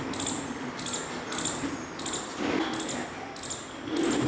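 Indian palm squirrel calling: a short, high chirp repeated steadily about once every 0.6 seconds. A brief, louder low sound comes near the end.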